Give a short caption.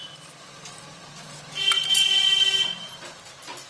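Scissors snipping through blouse fabric and the cloth being handled, with a steady low hum behind.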